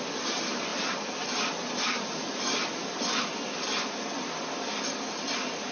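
Hand rubbing oiled couscous grains in a bowl: repeated soft, gritty swishes, about one or two a second.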